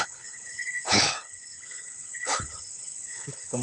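Night chorus of crickets and other insects: a steady high-pitched buzz with a thinner trill pulsing in and out. Three short scuffs cut across it, the second, about a second in, the loudest.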